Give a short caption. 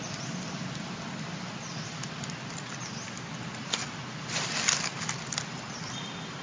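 Dry fallen leaves crackling and rustling as long-tailed macaques move and forage on them, in irregular bursts. A steady low hum runs underneath, with faint high chirps scattered through.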